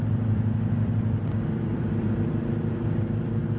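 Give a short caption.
A boat engine droning steadily under the open deck.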